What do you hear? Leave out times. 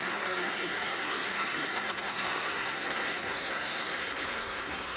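Gas string trimmer running steadily, its line cutting grass along the sidewalk edge.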